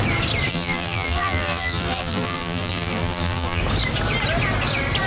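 Birds chirping: many short, high chirps that mostly slide down in pitch, repeating on and off.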